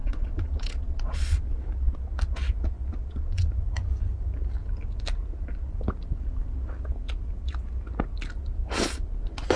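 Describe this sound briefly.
Close-miked chewing of soft cream cake, with scattered sharp clicks throughout over a steady low hum.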